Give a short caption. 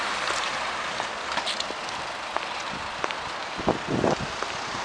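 A motor vehicle passing along the street.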